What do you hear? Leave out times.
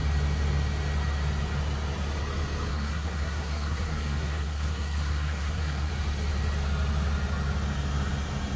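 Motor vehicle engine running with a steady low drone.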